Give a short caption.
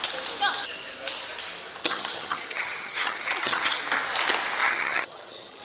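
Table tennis rallies: the celluloid ball clicking off the rackets and bouncing on the table in quick back-and-forth runs of strokes, with short pauses between points.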